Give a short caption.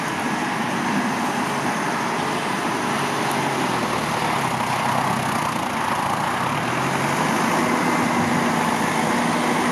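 Massey Ferguson 445 tractor's diesel engine running steadily as the tractor pushes soil with its front blade.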